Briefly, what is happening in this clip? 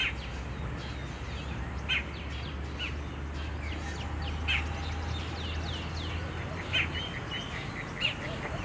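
Small birds calling over a low, steady background rumble.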